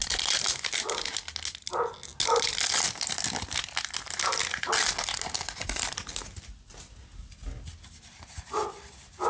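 Foil wrapper of a trading-card booster pack crinkling and tearing as it is ripped open by hand, then quieter rustling as the cards are slid out and fanned. A few short mid-pitched sounds break in about one and a half seconds in and near the end.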